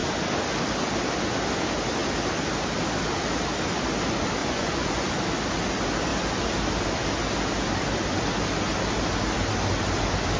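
Mountain trout stream flowing over rocks: a steady, even rush of water.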